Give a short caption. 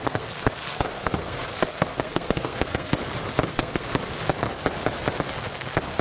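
Fireworks finale barrage.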